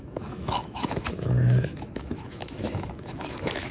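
Cardboard trading-card hanger box handled and turned in the hands: scattered taps, rubs and light crinkles, with a short voiced hum about one and a half seconds in.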